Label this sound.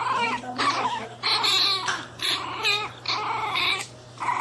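puppy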